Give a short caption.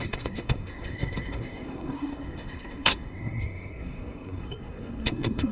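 Hand tool clicking on a truck's leaf-spring bolts.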